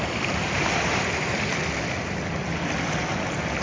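Small waves washing against the rocky shoreline, a steady rushing.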